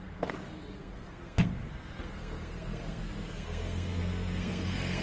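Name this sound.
padel ball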